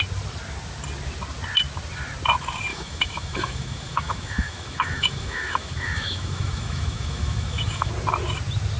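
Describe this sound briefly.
A stick stirring crushed mahogany seeds into water in a clay pot: irregular knocks against the pot and short scrapes, over a steady low rumble.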